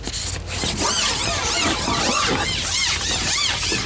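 Carbon fishing pole being shipped back over a pole roller, making a run of rubbing, squeaking strokes, about two or three a second, as the sections slide over the roller and through the hands.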